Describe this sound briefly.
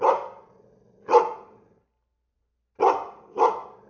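A dog barking.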